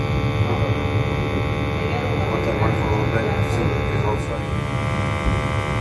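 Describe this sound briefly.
Steady electric hum over a low rumble from a fired Williamson gas boiler running while a handheld combustion analyzer's sampling pump draws flue gas. The hum holds even throughout, with a few faint ticks.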